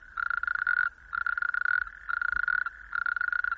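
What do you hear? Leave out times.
A frog calling.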